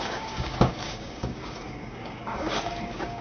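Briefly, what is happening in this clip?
Gloved hands opening foil packs of Bowman baseball cards and handling the cards: irregular crinkling and rustling with scattered small clicks.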